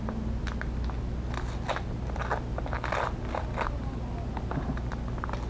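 Gift-wrapping paper crinkling and tearing as it is picked and peeled off a small present by hand, in scattered crackles, the loudest about three seconds in.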